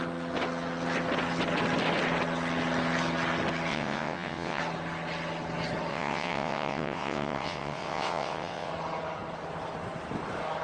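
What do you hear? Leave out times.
Cessna 172 light aircraft's piston engine and propeller droning steadily as it climbs out after takeoff.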